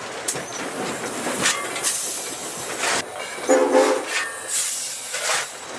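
Cab noise of a Southern Railway 2-8-0 steam locomotive under way: a steady rush of steam and running noise with irregular clanks, while coal is shovelled into the firebox. A short pitched squeal about three and a half seconds in.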